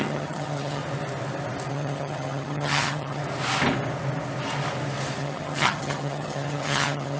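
A ghee-brushed paratha frying on a flat tawa with a steady low sizzle, and about five brief scraping swishes as a spatula pushes and turns it around the griddle. A steady low hum runs underneath.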